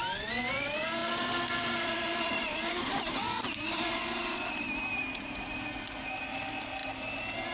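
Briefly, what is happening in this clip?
Kids' electric ride-on car's twin 12-volt, 10,000 rpm motors and gearboxes whining under way on a fully charged 12-volt battery.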